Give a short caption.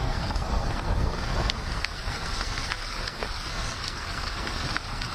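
Steady noise on the deck of a sport-fishing boat under way: wind buffeting the microphone over the running engine and water rushing along the hull.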